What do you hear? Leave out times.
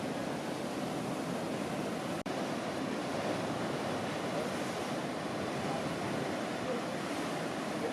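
Large ocean waves breaking and whitewater washing, a steady rushing surf noise throughout.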